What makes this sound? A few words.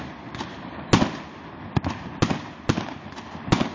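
fireworks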